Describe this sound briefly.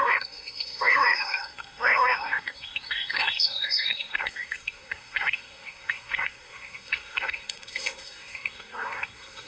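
Quail (batair) calling in short, repeated notes, the kind of call track used to lure quail for hunting. For the first stretch the notes come singly with clean pauses between them.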